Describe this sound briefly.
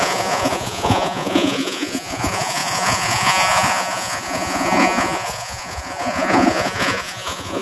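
Skiing or snowboarding downhill: edges scraping and hissing over packed snow, swelling and easing with the turns, with wind rushing on the microphone.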